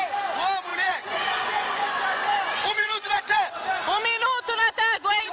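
Shouted speech from a man's voice, loud and high-pitched in delivery, with pauses between bursts of shouting.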